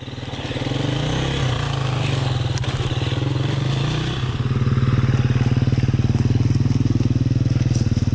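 2019 KTM 350 EXC-F dirt bike's single-cylinder four-stroke engine running under load as the bike is ridden. It picks up about half a second in and runs louder and steady from about four and a half seconds in.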